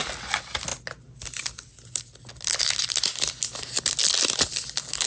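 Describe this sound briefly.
Yu-Gi-Oh booster packs being torn open by hand, the foil wrappers crinkling.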